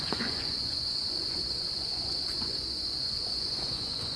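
Steady high-pitched drone of an insect chorus, unbroken throughout, with a soft click about a third of a second in.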